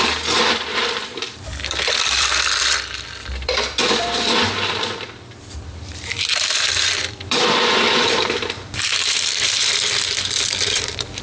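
Ice cubes poured into a glass of iced coffee in several pours, clattering against the glass and cracking as they hit the liquid.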